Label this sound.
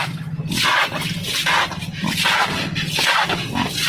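water splashing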